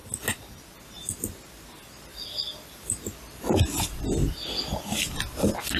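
Computer mouse clicking several times at irregular intervals, the loudest clicks coming a little past halfway and near the end.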